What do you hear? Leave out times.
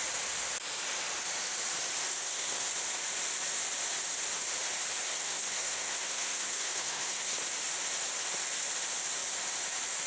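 Oxy-fuel cutting torch on a Mathey Dearman Mini Jolli pipe beveler, hissing steadily as it cuts a bevel through a 30-inch steel pipe.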